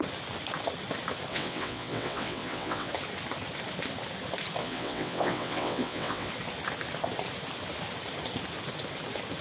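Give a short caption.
Walnuts cracked with a hand stone on a flat rock.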